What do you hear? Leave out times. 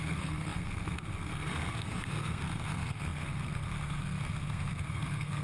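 Suzuki Hayabusa's inline-four engine running steadily at highway cruise.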